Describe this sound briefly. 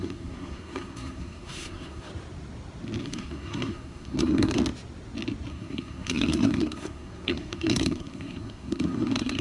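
Brause 511 steel pointed nib scratching across envelope paper in short, irregular strokes with pauses between.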